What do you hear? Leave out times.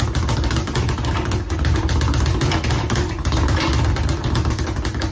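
Speed bag being punched in a fast, continuous rolling rhythm, the bag rebounding off the Title Boxing platform in a dense rapid drumming.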